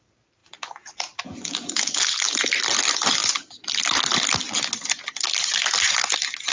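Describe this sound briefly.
A foil trading-card pack wrapper being torn open and crinkled by hand.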